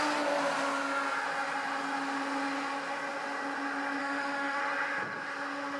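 Heavy flatbed tow truck passing close by and pulling away, its engine and tyre noise loudest at the start and slowly fading, with a steady droning tone underneath.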